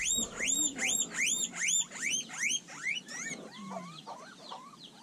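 Guinea pig wheeking: a fast run of about a dozen high squeals, each rising and falling, about four a second. After about three and a half seconds the calls turn fainter and lower.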